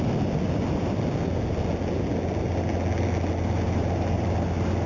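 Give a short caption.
Helicopter in flight: loud, steady rotor and engine noise with an unbroken low drone.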